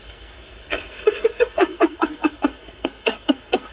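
A person laughing hard in short, rapid bursts, about five a second, in two runs with a brief break midway.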